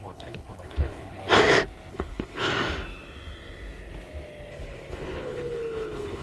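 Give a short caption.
Electric motor and propeller of an E-flite Commander RC plane.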